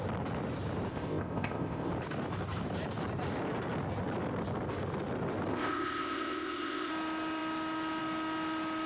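Loud rushing noise of a train running at speed, then a locomotive horn sounds one long steady blast of about three and a half seconds, beginning about five and a half seconds in and cutting off sharply.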